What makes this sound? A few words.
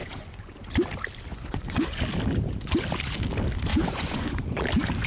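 kvok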